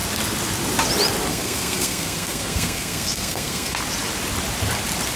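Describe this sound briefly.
Scissors snipping open small foil seasoning sachets: about seven sharp snips at irregular spacing over a steady hiss, with a few faint chirps.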